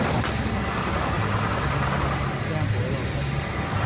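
Powder tray automatic filling and sealing machine (Seal Pack SP-3503B) and its slat conveyor running with a steady hum, with a single sharp click about half a second in.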